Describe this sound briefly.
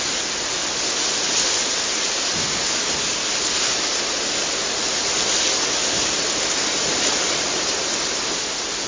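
Recorded wind sound played as masking noise for tinnitus therapy: a steady rushing hiss with gentle swells.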